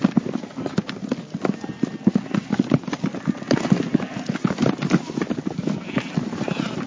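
Sheep trotting and running through a wooden chute on dirt: a quick, irregular patter of many hooves.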